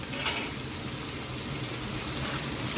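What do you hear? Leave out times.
Fried rice with beef sizzling in plenty of soybean oil in a wok on a gas burner, a steady hiss over a low hum, growing gradually louder.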